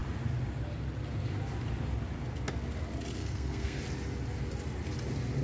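Battery-powered electric pump of a Bamboo B 2-in-1 knapsack sprayer running with a steady low hum, spraying water, with a spray hiss rising from about halfway through and a single click a little before that.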